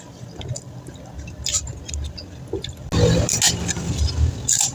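Close-up mouth sounds of chewing, with soft small clicks, then from about three seconds in, biting and crunching a crisp fried cracker, with a few sharp, loud crunches.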